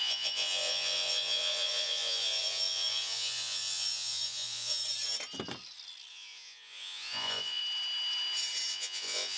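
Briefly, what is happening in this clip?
Cordless angle grinder cutting through the steel arms of a wall-mount bracket in three runs separated by pauses. Each run starts with a rising whine as the motor spins up and ends with a falling whine as it winds down.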